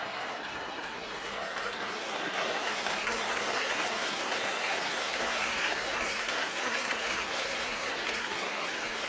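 Live audience applauding, a long, steady round of clapping in reaction to a joke.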